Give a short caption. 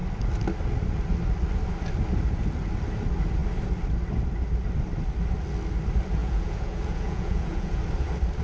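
Wind rushing over an action camera's microphone on a road bike riding at speed in a pack: a loud, steady low rumble with a faint steady hum.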